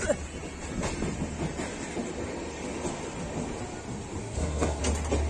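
Passenger express train running along the track: the rumble of wheels on rails with the clack of rail joints. A low drone under it grows stronger about four and a half seconds in.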